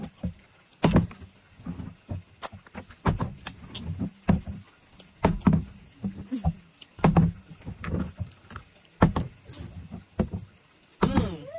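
Repeated irregular knocks and taps on a wooden tabletop as a small plastic bottle is flipped and lands, about one or two a second. A short laugh or voice near the end.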